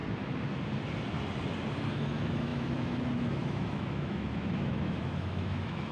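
Steady road traffic noise with a low engine hum running underneath.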